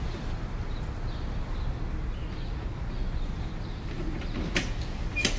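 Low steady room hum, then near the end a few sharp clicks of a door's lever handle and latch being worked, the last click the loudest.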